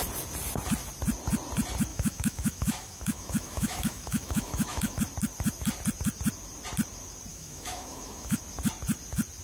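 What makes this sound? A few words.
clicks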